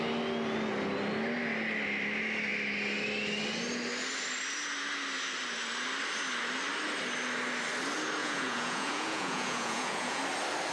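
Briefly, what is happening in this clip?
Diesel super stock pulling tractor at full power under load.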